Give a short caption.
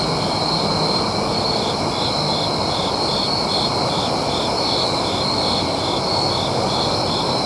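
Crickets chirping in a steady chorus.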